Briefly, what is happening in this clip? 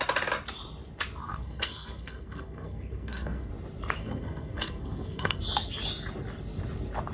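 Close-miked chewing and wet mouth smacks of a person eating oily pork pickle with rice, with many short, irregular clicks.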